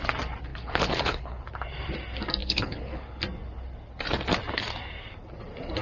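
Plastic Ziploc freezer bag crinkling as pieces of smoked salmon are pulled off a wire smoker grate and bagged, with small clicks and taps of handling. The rustles come in short bursts, the loudest about a second in and again after four seconds.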